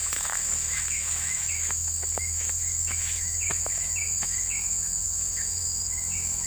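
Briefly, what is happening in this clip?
Steady high-pitched drone of insects in tropical undergrowth.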